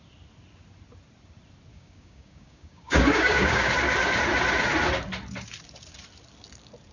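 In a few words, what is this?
engine starter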